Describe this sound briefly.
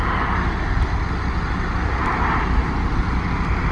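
2018 Audi RS3's turbocharged inline five-cylinder engine running steadily at low revs through its RS sport exhaust as the car rolls slowly along.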